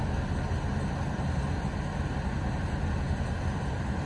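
A heavy engine running steadily, its sound mostly low-pitched and unchanging, from the machinery at a crane tree removal.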